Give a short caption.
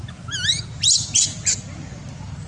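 Baby macaque giving high, wavering squeals.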